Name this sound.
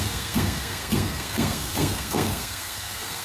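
rooster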